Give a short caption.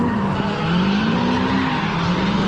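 Drift car engine revving up and down as it slides, with tyres squealing under a steady noisy roar.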